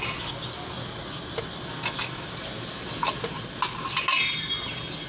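Metal kitchenware clinking and knocking as a stainless-steel lid is fetched and set over a metal bowl of sticky rice: scattered light clicks, a ringing metallic clink about four seconds in, and a louder clatter near the end.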